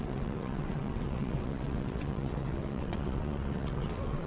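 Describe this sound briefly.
City street ambience: a steady rumble of traffic with passers-by talking in the background.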